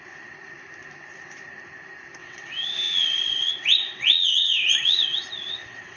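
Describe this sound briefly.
Pet parakeet whistling: scattered short rising whistles and glides.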